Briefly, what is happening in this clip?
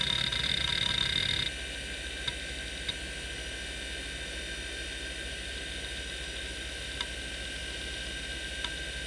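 Seagate ST3491A 427 MB IDE hard drive (1994) under a seek benchmark.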